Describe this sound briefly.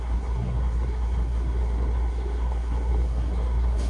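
Airport Skytrain people-mover car running, heard from inside: a steady low rumble and hum as it rolls slowly into a terminal station.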